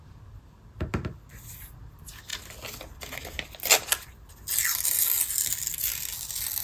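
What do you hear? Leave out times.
Magazine paper being handled, with a few light knocks.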